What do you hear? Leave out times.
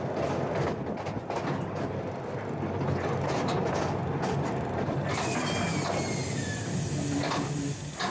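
Small narrow-gauge train running along its track, heard from an open car: wheels clicking and knocking over the rail joints over the steady low drone of its diesel locomotive.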